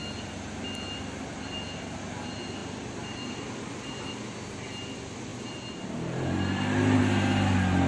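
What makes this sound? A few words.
forklift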